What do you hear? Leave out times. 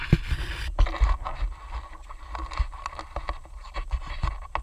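Camera-handling and rustling noise in rainforest foliage.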